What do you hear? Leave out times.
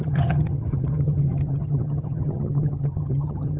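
Underwater sound of a swimmer moving through shallow water: a steady low rumble of water around the camera.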